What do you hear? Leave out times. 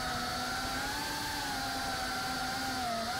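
FPV racing drone's electric motors and propellers heard up close from the drone itself: a loud, steady whine over a constant hiss.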